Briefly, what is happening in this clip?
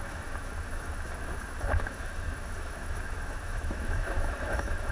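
Snowboard sliding and scraping over groomed snow, heard from a chest-mounted action camera, with wind buffeting the microphone.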